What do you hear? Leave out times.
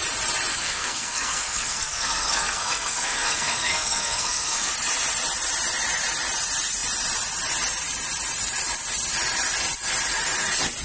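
20 kW fiber laser cutting head cutting 22 mm plate with oxygen assist gas: a loud, steady hiss of the gas jet through the cut.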